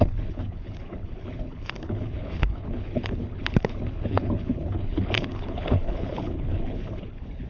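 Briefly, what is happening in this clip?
Choppy water lapping and slapping against a kayak's hull, with wind buffeting the microphone and sharp irregular knocks now and then.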